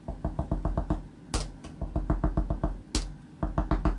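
A small snowflake stamp tapped quickly and repeatedly onto card: light taps about six or seven a second, with two louder knocks about a second and a half apart.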